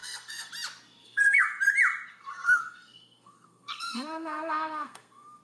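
Caged black-throated laughingthrush singing at night: quick runs of loud, slurred whistles, then a lower drawn-out note of about a second near the end.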